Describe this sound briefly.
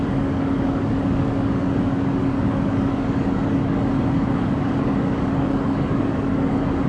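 Steady airport apron drone: an even rushing noise with a constant low hum that neither rises nor falls.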